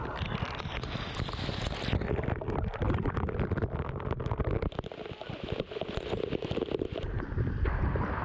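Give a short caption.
Waterfall water pouring and splashing right at the microphone: a dense, steady rush of falling water with many sharp spatters.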